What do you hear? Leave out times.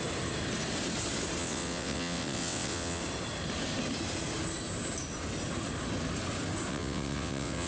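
Double-stack intermodal freight train's container well cars rolling past: a steady loud rumble of steel wheels on the rails with clickety-clack over the joints and a few brief high wheel squeals.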